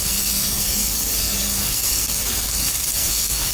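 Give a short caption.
Butter and salmon fillet sizzling and crackling as they sear on a hot Himalayan salt block, a steady hiss with scattered small pops.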